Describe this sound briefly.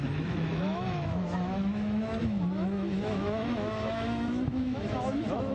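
Rally car engine working hard through a chicane, its note dropping and rising again several times as the driver brakes, changes gear and accelerates past close by.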